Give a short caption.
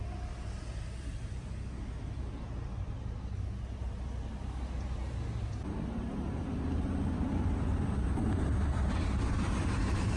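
Car driving on a road: a steady low rumble of engine and tyre noise.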